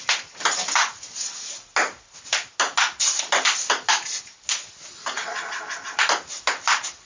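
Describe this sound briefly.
Table tennis rally: a ping-pong ball clicking off paddles and bouncing on the table in quick succession.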